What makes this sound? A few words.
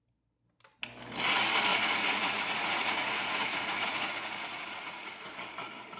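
blender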